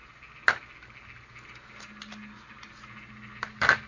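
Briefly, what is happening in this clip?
A few sharp clicks and taps of small plastic alcohol ink bottles being handled and set down on a paper plate.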